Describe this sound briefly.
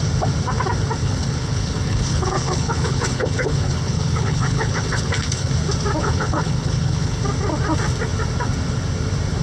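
A flock of chickens clucking, with short clucks coming in scattered clusters.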